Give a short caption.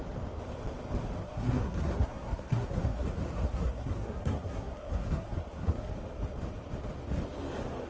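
Wind buffeting the microphone at road speed over a Triumph Explorer's three-cylinder engine pulling steadily underneath.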